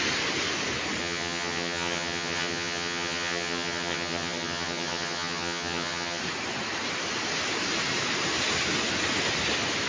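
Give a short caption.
Surf breaking on a sandy beach, heard as a steady rushing hiss that swells slightly now and then.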